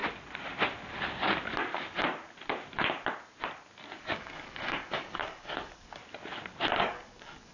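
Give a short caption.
Bubble wrap being stomped on in sneakers, popping in a rapid, irregular string of sharp pops.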